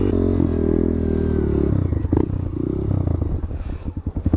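Motorcycle engine revving up and down as the bike rides across snow. The sound turns choppy with rapid rattling for a moment near the end.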